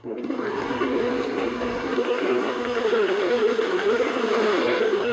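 Electric stand mixer motor beating butter, sugar and oil with its paddle on medium-high speed. It spins up with a short rising whine just after the start, runs steadily, and stops just before the end.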